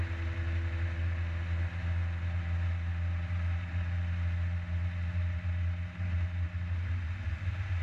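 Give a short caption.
Boat motor running under way.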